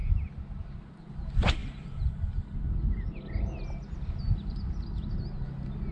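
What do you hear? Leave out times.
Steady wind rumble on the microphone.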